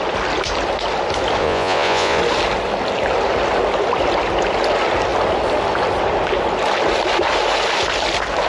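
River water rushing and gurgling steadily, with scattered small splashes and clicks throughout.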